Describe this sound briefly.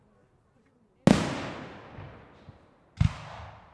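Aerial firework shells bursting overhead.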